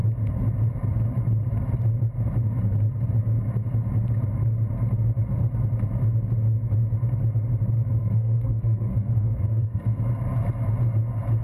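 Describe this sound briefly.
Loud steady low rumble of wind and road vibration on a handlebar-mounted GoPro Hero 2 on a bicycle riding over wet pavement.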